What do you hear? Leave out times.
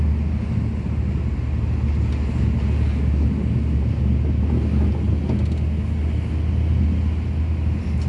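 Vehicle engine running steadily on the move, heard from inside the cab as a constant low rumble with road and wind noise.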